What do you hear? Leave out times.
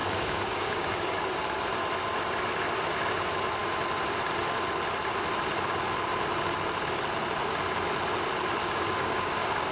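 Freshly rebuilt Vespa 400 two-stroke twin-cylinder engine running on a test stand just after a cold start on choke, steady throughout.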